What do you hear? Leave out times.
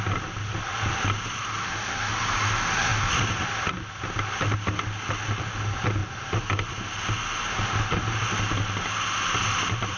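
Stand-up jet ski engine running at speed under the rider, a steady drone mixed with the hiss of water spray off the hull.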